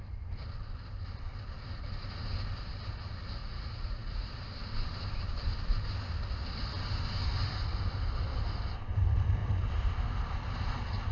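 Strong, gusty wind buffeting the microphone: a continuous rough rumble with hiss, and a harder gust about eight and a half seconds in.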